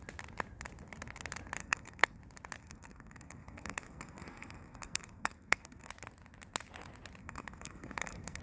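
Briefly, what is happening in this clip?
Campfire of stacked logs burning, crackling and popping with irregular sharp snaps over a low steady hiss.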